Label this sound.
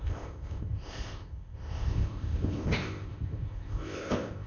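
breathing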